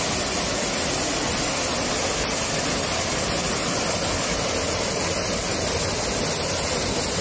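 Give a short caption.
Lyastovichi vir waterfall plunging into its pool: a steady, even rush of falling water.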